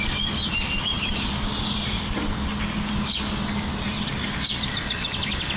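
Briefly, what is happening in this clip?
Several songbirds singing faintly in woodland: quick chirps and rapid trills.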